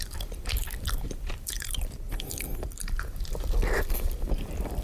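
Close-miked biting and chewing of a slice of pizza: wet mouth sounds with many short clicks and crunches from the crust.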